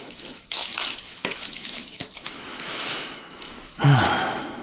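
Costume jewelry being handled and sorted: scattered light clicks of beads and metal pieces with a soft rustle, then a short voice-like sound falling in pitch, the loudest thing, about four seconds in.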